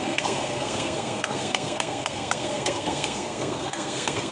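A long metal ladle stirring shrimp in thick tomato gravy in a steel karahi, clinking and scraping against the pan in irregular sharp knocks, about two a second, over a steady background hiss.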